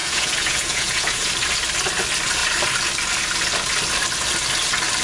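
Firm tofu frying in a deep layer of oil in a stainless steel pan: a steady sizzle, with light scrapes as a spatula moves the pieces. The oil is too deep, which the cook blames for the tofu falling apart.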